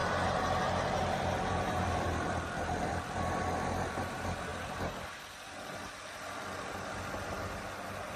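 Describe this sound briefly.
Old Fiat 480 tractor's diesel engine running steadily, with a humming whir from the wheat thresher it drives.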